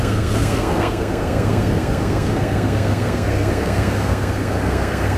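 Ocean surf breaking and washing up the beach, a steady rumbling roar of noise.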